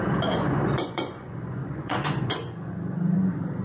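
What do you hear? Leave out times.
Steel ladle clinking and scraping against a stainless-steel cooker vessel while stirring thick cooked dal.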